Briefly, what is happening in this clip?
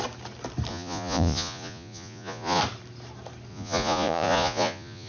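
Packing tape on a cardboard box being slit with a knife and the flaps pulled open, in several separate short scraping and tearing strokes.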